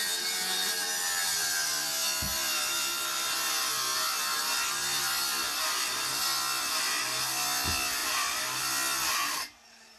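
Handheld electric circular saw cutting lengthwise along a wooden plank, its motor pitch wavering as the blade is loaded; it stops suddenly near the end.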